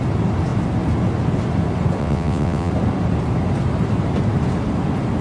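Steady jet airliner cabin noise in flight: an even low rush of engines and airflow.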